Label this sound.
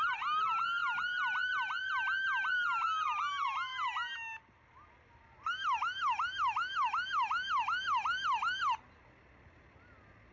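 police siren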